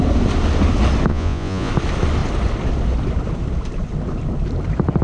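Lake water churning and splashing around a boat trailer as a pontoon boat is launched off it, over a steady low rumble, with heavy wind buffeting on the microphone and a few knocks.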